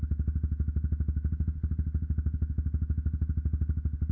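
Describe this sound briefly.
Motorcycle engine idling steadily after a cold start, through an aftermarket NOB1 Neo SS exhaust with a dB killer (booster) fitted, with a deep, even, fast exhaust pulse.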